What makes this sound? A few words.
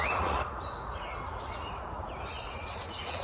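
bird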